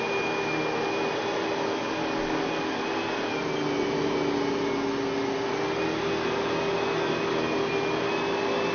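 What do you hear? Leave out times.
2000 Kenmore Progressive canister vacuum running steadily while its power nozzle is pushed over carpet. It has the Panasonic-built suction motor that makes this model sound odd for its line, a steady hum under a high whine that wavers slightly in pitch.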